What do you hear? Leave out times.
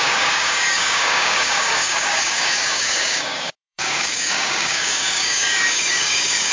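Electric angle grinder's abrasive disc biting into rusty steel, a loud continuous grinding with a faint whine, throwing sparks.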